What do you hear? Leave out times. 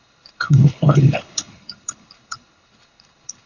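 A dozen or so irregular clicks of a computer mouse, struggling to advance a presentation slide that won't move.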